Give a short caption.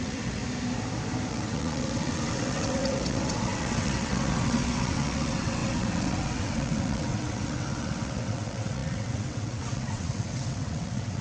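Steady outdoor rumble of vehicle traffic, with indistinct background voices.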